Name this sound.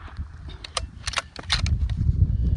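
rifle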